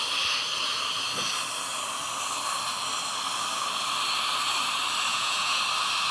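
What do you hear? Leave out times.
Dental saliva ejector suction tube hissing steadily in the patient's mouth.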